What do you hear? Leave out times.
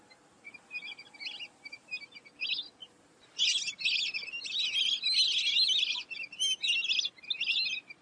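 A flock of fulvous whistling ducks calling.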